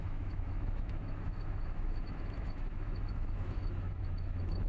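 Steady road noise inside a moving car's cabin: an even low rumble from the engine and tyres with a hiss of wind and road over it.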